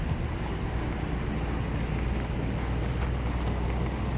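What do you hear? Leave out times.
Pickup truck's 5.7-litre V8 running at a steady idle, its low hum under a loud rushing hiss, with a few sharp clicks.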